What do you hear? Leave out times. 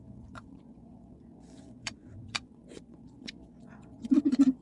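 Metal fork and spoon clinking and scraping against a plate while eating, in scattered light clicks.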